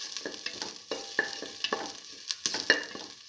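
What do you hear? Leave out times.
Shallots and ginger sizzling in hot oil in a steel pan while a spoon stirs them, with frequent clicks and scrapes against the metal.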